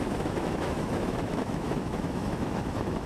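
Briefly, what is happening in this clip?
Wind buffeting a microphone mounted on the outside of a moving railcar, over the train's steady running rumble.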